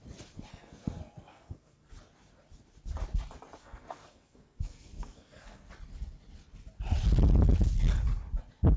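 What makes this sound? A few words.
handling noise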